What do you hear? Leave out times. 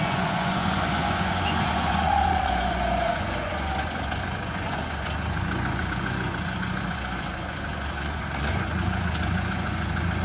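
Kubota L50 turbo-diesel tractor engine running as the tractor works, pushing soil with its front blade.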